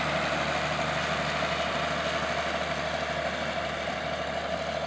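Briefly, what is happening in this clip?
Allis-Chalmers 200's turbocharged six-cylinder diesel running steadily while pulling a tandem disk. It fades slowly as the tractor draws away.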